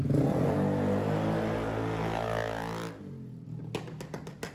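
Motor scooter riding past close by at speed, its engine note falling steadily in pitch as it goes by. After about three seconds it drops away sharply, leaving a quieter run of scattered clicks.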